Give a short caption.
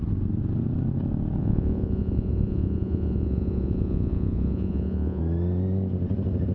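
2013 Kawasaki Ninja ZX-6R 636's inline-four engine heard on board while riding, the revs climbing and dropping again and again with throttle and gear changes.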